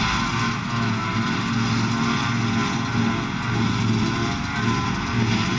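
John Deere 7750i self-propelled forage harvester chopping grass for silage, with a tractor alongside. A loud, steady engine drone under load carries an even hiss over it.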